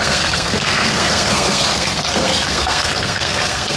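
Mutton karahi gravy sizzling in a wok while a wooden spatula stirs it, with small scrapes and clicks of the spatula against the pan over a steady hiss.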